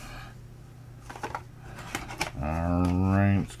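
A cardboard trading-card box being opened by hand, with soft rustling and light clicks from the packaging and the hard plastic case of the card inside. About two and a half seconds in, a man makes a drawn-out vocal sound.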